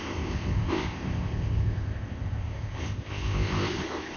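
Modified off-road 4x4's engine revving hard in repeated swells, the pitch rising and falling several times as it climbs a boulder.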